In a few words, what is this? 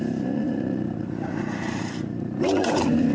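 cougar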